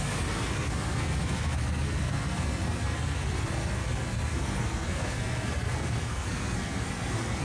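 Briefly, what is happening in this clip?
Goldfist CRG-02 automatic carpet washing machine running: a steady mechanical rumble from its motors and brushes, mixed with the hiss of water spraying over a wet carpet.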